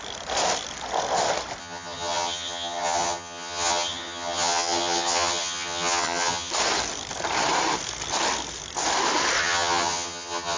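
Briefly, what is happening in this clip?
Surfcasting reel being cranked.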